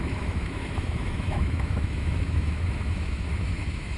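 Steady rushing noise of a wakeboard being towed across the water behind a motorboat: wind buffeting the camera's microphone as a low rumble, over the hiss of spray under the board.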